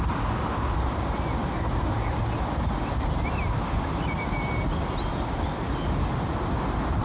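A steady low rumble with no clear single peak, and a handful of faint, short bird chirps scattered through it.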